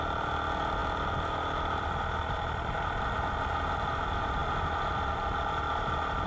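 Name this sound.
motorcycle engine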